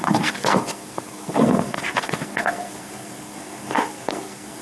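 Wire whisk scraping and clicking against the bowl as it beats rice-flour batter, faint, in three short spells of strokes.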